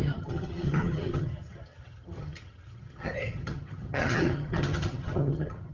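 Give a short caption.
A heavy marine diesel engine, not running, being shoved and levered along wooden planks: repeated wooden knocks and scrapes, with low voices among them.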